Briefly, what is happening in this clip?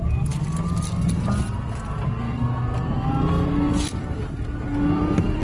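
Grand Zhidou A520 electric mini car heard from inside the cabin as it pulls away.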